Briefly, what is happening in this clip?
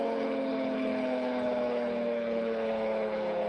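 Castle Castings electric mechanical siren winding down.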